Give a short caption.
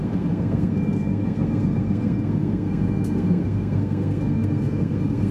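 Interior running noise of a 200 series Shinkansen at speed, heard inside the passenger cabin: a steady, loud rumble of wheels and motors.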